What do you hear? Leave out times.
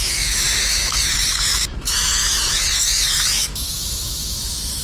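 Aerosol spray-paint cans hissing as paint is sprayed in strokes.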